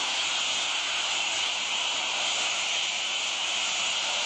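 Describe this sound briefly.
Self-service car-wash pressure washer spraying water onto a walk-behind tiller: a loud, steady hiss.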